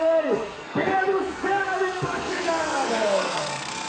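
A man's voice talking fast over a kart engine, whose pitch falls steadily near the end.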